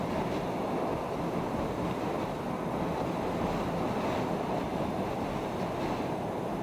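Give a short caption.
Train passing directly overhead on a riveted steel railway bridge with wooden sleepers, heard from underneath: a loud, steady rumble with occasional faint knocks.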